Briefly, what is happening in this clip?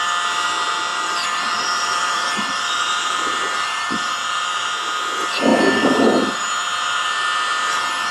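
Tiny handheld electric blower running steadily with a high, multi-toned motor whine as it blows wet paint outward across a canvas.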